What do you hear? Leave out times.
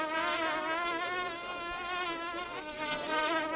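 A fly buzzing steadily, its drone wavering slightly in pitch.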